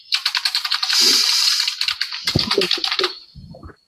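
Fast typing on a computer keyboard, heard over a video-call microphone: a quick run of keystrokes lasting about three seconds.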